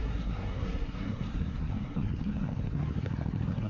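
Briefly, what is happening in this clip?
Triumph Speed Twin 1200's parallel-twin engine under way, rising in pitch as the bike accelerates and dropping back at gear changes.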